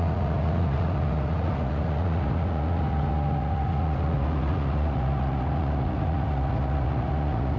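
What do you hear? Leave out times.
Buckeye Dream Machine powered parachute's engine and propeller running steadily in flight.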